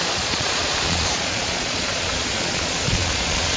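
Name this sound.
waterfall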